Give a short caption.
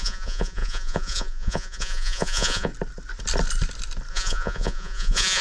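Dry palm leaf bases on a Mexican fan palm scraping, rustling and crackling against a climber's rope lanyard, gloves and gear. Many short clicks and knocks come first.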